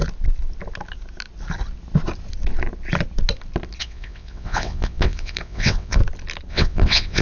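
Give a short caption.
Clear, glossy slime studded with small beads being squeezed and pressed by hand in its tub, making sticky clicks and crackling pops.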